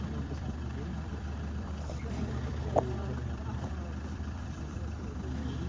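Car engine idling steadily, a low even hum, under faint murmuring voices. A single short click about three seconds in.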